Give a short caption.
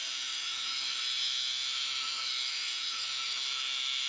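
Cordless angle grinder cutting through the kinked steel cable of a RIDGID K-400 drain snake.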